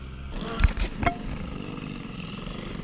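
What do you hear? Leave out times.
Sport motorcycle engine held at varying revs, its pitch stepping up and down as the bike is ridden on its back wheel.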